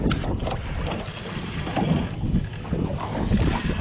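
Spinning reel being cranked to bring in a hooked fish: a fairly even mechanical rattle of the reel's gears and handle.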